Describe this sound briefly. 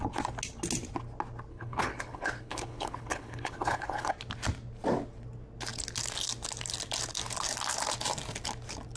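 A box of Upper Deck Ice hockey cards being opened and its foil packs handled, with scattered crinkles and clicks.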